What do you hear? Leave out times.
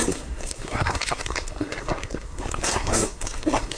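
Close-miked eating of thick sauced noodles: wet slurps as the noodles are drawn into the mouth, and chewing, coming irregularly throughout.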